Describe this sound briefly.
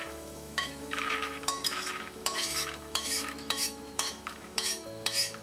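Roasted peanuts poured and scraped with a metal spatula from a kadhai into a stainless steel plate.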